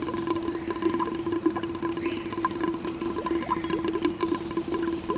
水上巷, 埔里鎮桃米里, Taiwan - Water flow and birds sound
Water flow sound, Bird sounds, Traffic Sound
Zoom H2n MS+XY
Puli Township, 水上巷, 19 April 2016, 05:51